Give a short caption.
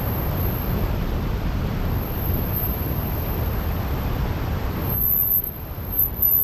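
Wind rushing over the microphone in wingsuit flight: a loud, steady rushing noise.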